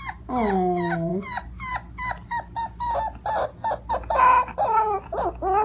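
Cocker spaniel puppy's first attempts at howling: a quick run of short, high yips and whines, about three a second, drawing out into longer howls that are loudest about four and a half seconds in.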